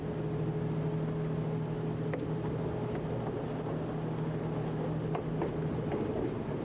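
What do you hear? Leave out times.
Motor car M.340 of a vintage train running at steady speed, heard from its cab: a constant drone from the running gear with a couple of steady pitched tones over a broad rumble. Scattered short clicks come from the wheels passing over rail joints and points.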